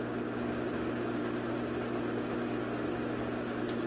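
Steady hum of reef aquarium pumps and water circulation, with a few faint clicks near the end.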